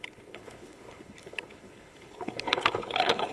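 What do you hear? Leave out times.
Underwater recording: a faint steady crackle with irregular louder bursts of bubbling and crackling.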